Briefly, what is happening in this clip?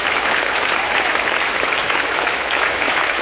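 An audience applauding steadily.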